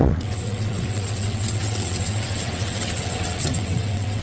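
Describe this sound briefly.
Blizzard wind buffeting the microphone.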